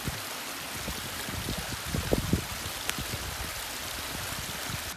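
Heavy rain falling in a steady hiss, with wind buffeting the microphone in irregular low rumbles.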